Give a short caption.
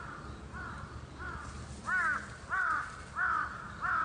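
A crow cawing.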